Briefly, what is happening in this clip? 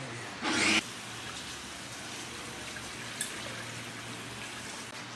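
Countertop blender puréeing a jar of peppers and onions.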